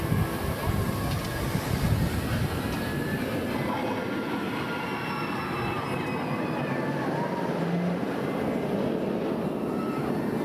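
Incredible Hulk Coaster train running along its steel track overhead: a steady rumble and roar of wheels on the rails, heaviest in the first couple of seconds.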